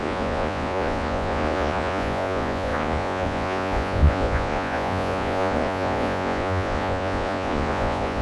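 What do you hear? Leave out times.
Steady rush of running water, even and unbroken.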